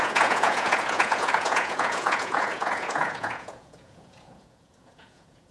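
Audience applauding, dying away about three and a half seconds in and leaving near silence with a few faint clicks.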